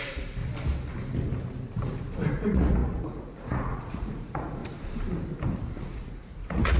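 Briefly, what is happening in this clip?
Backsword fencing bout in a large hall.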